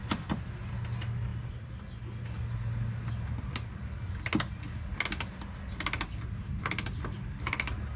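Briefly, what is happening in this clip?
Short Phillips screwdriver undoing a screw under the wheel-arch trim.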